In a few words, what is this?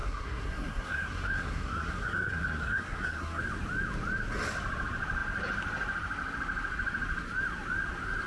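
siren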